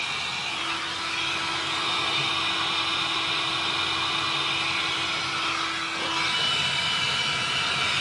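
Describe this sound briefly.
Electric heat gun blowing steadily, its fan running with a fixed whine, aimed at the frost-choked evaporator coil of a freezer to melt the ice.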